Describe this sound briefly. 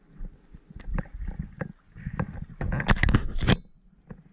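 Small fish splashing at the surface beside an inflatable kayak and being lifted aboard.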